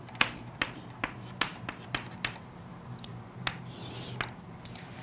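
Chalk on a chalkboard: a series of short, faint taps and scrapes as dashed lines are drawn, about two or three ticks a second at first, then sparser.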